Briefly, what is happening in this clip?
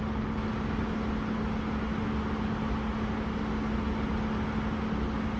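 Steady machinery hum with a constant low tone, unchanging in level.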